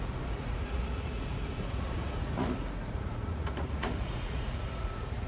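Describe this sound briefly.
Light clicks and a brief scrape from hands working on the dust extractor's housing.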